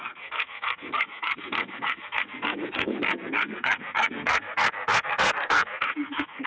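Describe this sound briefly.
Pitbull–Dalmatian mix dog panting in a fast, even rhythm, winded after about ten minutes of chasing a ball.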